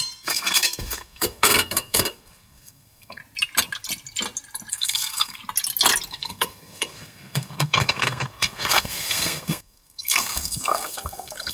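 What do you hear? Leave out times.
Kitchen work with tableware and water: scattered clinks and knocks of dishes, pots and glass, with water trickling or pouring between them.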